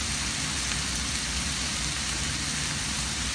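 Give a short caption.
Pork offal and green onions sizzling in a nonstick frying pan as they are stirred with chopsticks.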